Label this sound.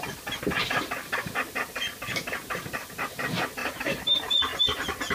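dog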